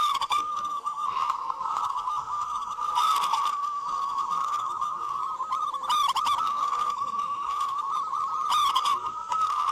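Zebra doves (perkutut) cooing without a break, rapid rolling coos overlapping one another, with a louder, fuller call standing out about every three seconds.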